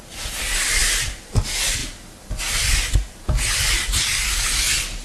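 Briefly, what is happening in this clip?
Card-box packaging being handled off camera.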